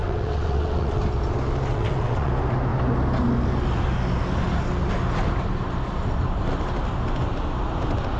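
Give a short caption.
Steady road-vehicle noise: engines humming and tyres running on the road, without a break.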